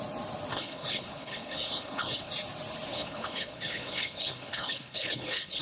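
Egg and chopped aromatics sizzling in a hot wok, with a metal wok ladle scraping and knocking against the pan as it stirs. The ladle strokes come faster in the second half.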